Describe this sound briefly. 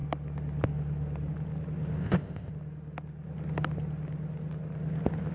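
Rain falling.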